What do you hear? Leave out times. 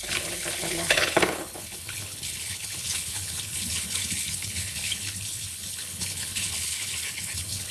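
Tap water running into a stainless-steel sink as mussels are rinsed, with frequent clicks and knocks of the shells against each other and the sink.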